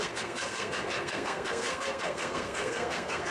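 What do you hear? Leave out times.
Peppercorn A1 Pacific steam locomotive 60163 Tornado approaching under steam.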